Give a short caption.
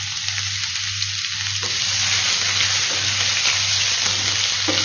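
Chopped onion sizzling in hot coconut oil with fenugreek and mustard seeds in a frying pan, a steady hiss.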